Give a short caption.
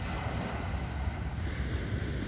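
Small Lake Ontario waves steadily washing onto a pebble beach, with wind buffeting the microphone.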